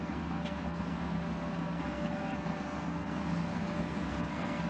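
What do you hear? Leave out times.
Diesel multiple unit arriving along a station platform, its diesel engine running steadily under a constant rumble and growing a little louder as the train draws near.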